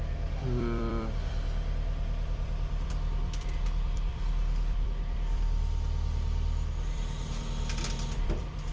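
Kubota SVL75-3 compact track loader's diesel engine running steadily with a low drone, with a few sharp clicks and knocks about seven and a half seconds in.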